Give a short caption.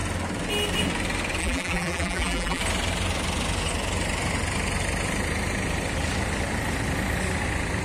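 Diesel engines of tractors and a lorry running as they drive past, a steady rumble throughout.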